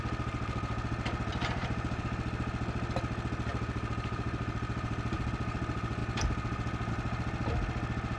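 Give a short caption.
Woodland Mills HM126 portable bandsaw mill running steadily at speed, its small gas engine driving the band blade through a cedar cant, with a few light ticks along the way.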